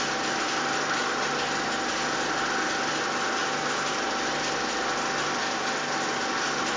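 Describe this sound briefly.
Film projector running steadily: a continuous mechanical whir with a steady high whine and a faint regular beat underneath.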